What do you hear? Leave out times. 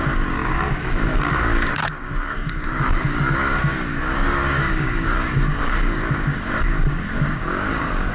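Dirt bike engine ridden hard off-road, its pitch rising and falling with the throttle, over steady clatter and repeated knocks from the bike.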